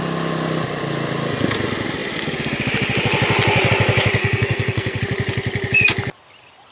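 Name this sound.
motor scooter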